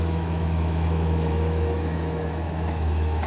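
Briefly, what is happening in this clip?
Bobcat S300 skid steer's diesel engine running steadily with a constant whine over it, and scattered sharp knocks and clunks as the grapple grips and moves logs.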